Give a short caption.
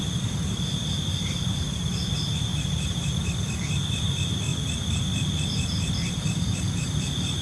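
Crickets and other insects calling.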